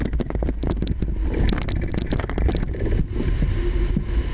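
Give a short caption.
Wind rushing over a hang glider and buffeting the microphone, a steady low rumble with a wavering hum.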